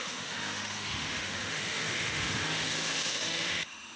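A small engine running steadily, with a steady rushing hiss beneath it; both cut off abruptly near the end.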